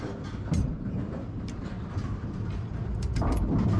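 Steady low machinery rumble in a bowling-center pinsetter area, swelling slightly near the end. A sharp click comes about three-quarters of a second in, and lighter clicks of handling follow.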